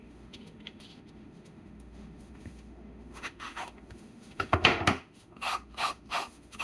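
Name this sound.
vegetable corer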